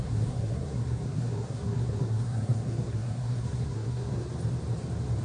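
Steady low hum of room background noise, with a faint hiss above it.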